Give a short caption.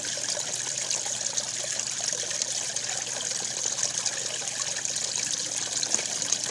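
A steady trickling hiss, like running water, with no clear start or stop.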